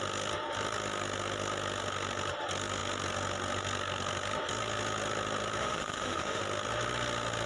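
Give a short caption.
Mahindra tractor's diesel engine revving.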